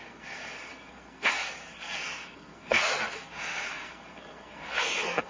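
A man laughing breathily, in several short spells with pauses between.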